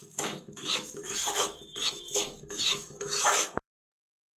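Metal spatula scraping and stirring roasted gram flour and sugar around a metal kadai (Indian wok): repeated rasping strokes, a couple a second. The sound cuts off abruptly about three and a half seconds in.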